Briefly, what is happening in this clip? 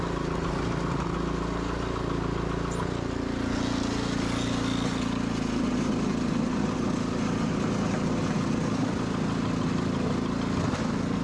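Sears Suburban 12 garden tractor engine running steadily.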